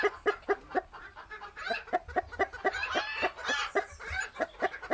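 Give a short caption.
Chickens clucking rapidly and continuously.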